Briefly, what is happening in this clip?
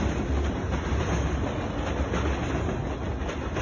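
Norfolk Southern manifest freight train's cars rolling past: a steady, loud rumble with occasional clicks from the wheels.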